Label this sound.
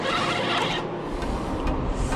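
fishing reel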